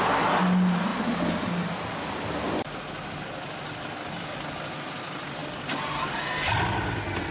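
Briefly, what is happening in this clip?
Car engines and traffic on a rain-soaked street. An engine pulls away first.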